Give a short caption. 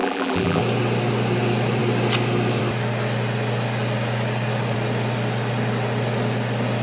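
Steady machine hum with an even hiss from kitchen appliances.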